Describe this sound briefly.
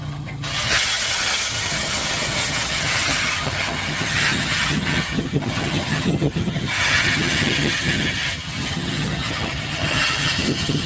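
Steam hissing hard from the cylinders of a replica 1848 2-2-2 steam locomotive as it moves off slowly, with the cylinder drain cocks open.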